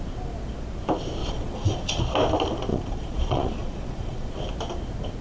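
A few short light knocks and clicks from the paper and clipboard being handled on a wooden table, over the faint scratch of a pen drawing on paper.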